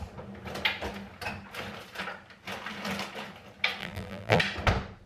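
Groceries in packaging being rustled and set into a pull-out freezer drawer: a quick run of crinkles and light clatters, with two heavier thumps near the end. A steady low hum underneath.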